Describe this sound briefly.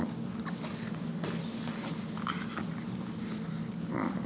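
Small dog growling low and steadily as its back is pressed during a chiropractic adjustment.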